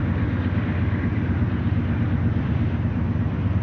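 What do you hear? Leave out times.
Diesel engines of approaching GE AC4400CW freight locomotives heading a BNSF intermodal train: a steady low rumble that grows slowly louder as the train draws nearer.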